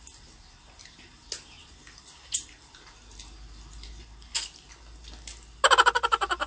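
Wet sucking and chewing clicks of a person eating a sour lemon slice. About six seconds in comes a loud, rapidly pulsing vocal sound from her as a reaction to the sourness.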